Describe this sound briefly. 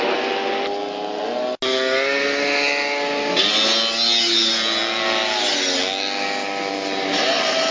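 Modified two-stroke Vespa scooter engines racing, often several at once, running hard with their pitch repeatedly rising and falling as the riders accelerate and ease off. The sound changes abruptly a few times as one shot cuts to the next.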